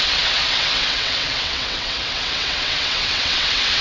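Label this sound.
marimba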